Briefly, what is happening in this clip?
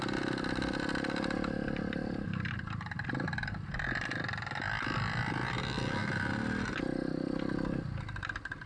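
Dirt bike engines idling and revving, with scattered knocks and clatter.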